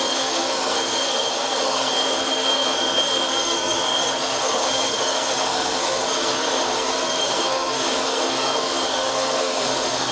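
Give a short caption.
CNC router's spindle motor running steadily at high speed with a fixed high-pitched whine as the bit cuts into a wooden block, over a continuous airy rushing noise.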